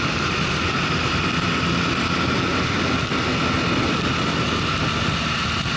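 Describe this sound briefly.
Motorcycle riding at road speed: the engine runs under the steady rush of wind over the camera's microphone.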